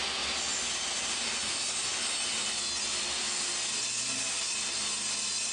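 Portable jobsite table saw running steadily while it rips a wooden board into a thin feature strip, with a shop vacuum running on its dust hose.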